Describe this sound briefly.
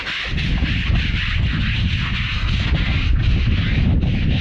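Drain jetter's high-pressure lance spraying water over wet paving slabs, a steady loud hiss, with wind rumbling on the microphone underneath.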